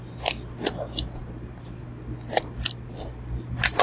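Short, sharp snips and crinkles of wrapping being undone from a double-wrapped item, about six separate sounds at irregular intervals, the loudest near the end.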